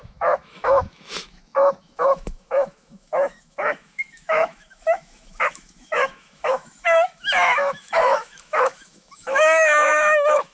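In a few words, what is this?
dog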